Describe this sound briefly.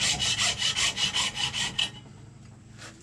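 Hacksaw cutting off the solid tip of a horn in rapid back-and-forth strokes.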